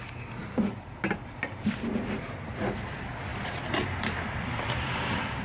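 A handful of light clicks and knocks from a plastic measuring cup and plastic oil jug being handled over a metal funnel, with a soft steady hiss in the middle stretch.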